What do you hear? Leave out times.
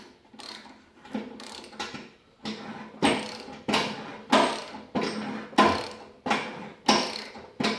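A 5/8-inch tap being turned with a square-drive ratchet to thread a hole in a cast-iron bearing base.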